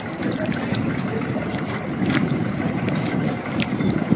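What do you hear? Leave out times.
Steady low rumble of a riverboat idling.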